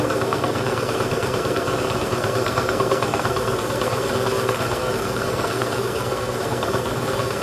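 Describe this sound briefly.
Benchtop drill press motor running while a 5/8-inch bit enlarges a pilot hole.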